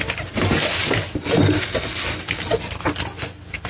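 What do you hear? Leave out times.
Five-day-old Dutch Shepherd puppies nursing and giving small, short, wavering squeaks, over scattered clicks and rustles.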